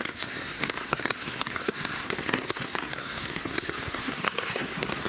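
Rain falling steadily, with many irregular sharp drop ticks close to the microphone.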